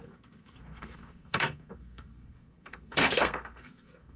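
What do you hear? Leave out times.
Handling noises from an HP LaserJet 1022 laser printer being fitted and pushed back on its wall shelf: scattered knocks and clacks of its plastic case and covers.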